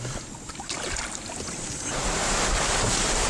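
A canoe being worked through a shallow bog: a few light paddle knocks, then from about halfway a rushing, sloshing noise that grows louder.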